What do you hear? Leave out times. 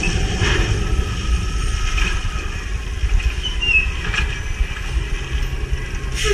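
Natural-gas (CNG) automated side-loader garbage truck running along a street and stopping at curbside carts, with sharp air-brake hisses and clanks from its automated arm.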